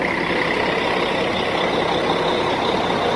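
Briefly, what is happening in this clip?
Steady street traffic noise, with a vehicle engine running.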